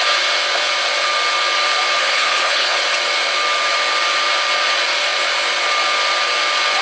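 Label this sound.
background hiss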